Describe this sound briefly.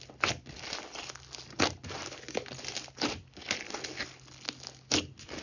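Crunchy foam-bead slime (floam) being squeezed, stretched and pressed by hand, the packed foam beads crackling and popping in dense runs of sharp clicks.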